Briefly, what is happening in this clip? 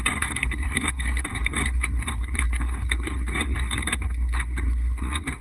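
Rally car engine running hard under load, heard inside the cabin, with road and cabin noise.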